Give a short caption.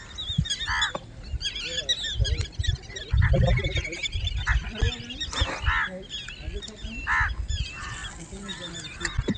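Many birds calling over one another in short, bending calls, likely waterbirds such as geese or ducks.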